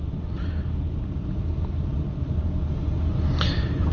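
Low, steady rumble in a parked electric car's cabin, slowly getting a little louder, with a short tick near the end.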